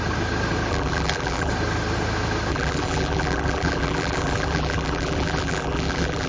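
A van engine idling steadily, heard from inside the vehicle, with a faint high chirping of birds or insects.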